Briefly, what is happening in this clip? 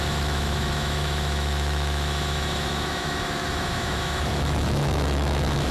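Compass 6HV radio-controlled helicopter in flight, heard from a camera mounted on its frame: a steady whine made of several even tones from the motor and drivetrain over the low drone of the spinning main rotor.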